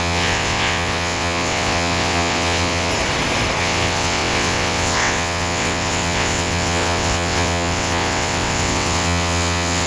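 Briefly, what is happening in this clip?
Hank-to-cone yarn winding machines running, their cone drums and hank swifts turning: a loud, steady, unchanging mechanical noise.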